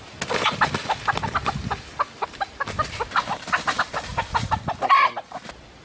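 Wild junglefowl rooster clucking in a rapid, irregular run of short notes, with one louder squawk about four and a half seconds in before it stops.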